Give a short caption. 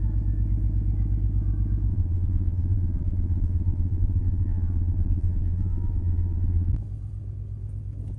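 A motor ship's diesel engines running with a steady low throb, heard from the open deck as the ship gets under way.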